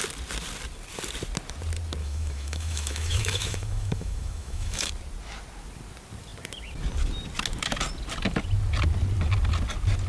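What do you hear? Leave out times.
Dry grass tinder and twigs rustling, crinkling and snapping as they are stuffed into a small fire pit and lit, with irregular sharp cracks as the kindling catches and sticks are added.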